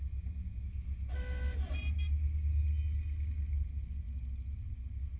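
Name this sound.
car horn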